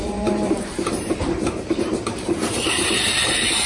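Milking machine running with an even, rhythmic mechanical pulse as its teat cups are put onto a cow's udder. Near the end, a hiss of air being drawn in through the cups.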